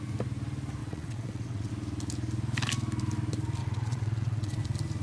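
A steady low engine-like hum with a fast even pulse, under light scraping and a few clicks of a metal spoon spreading butter over rice paper on a metal tray.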